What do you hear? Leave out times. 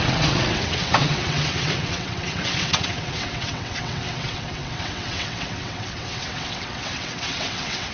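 Spring rolls deep-frying in a basin of oil: a steady sizzle with crackles, and sharp clicks and clinks of a metal strainer and utensils.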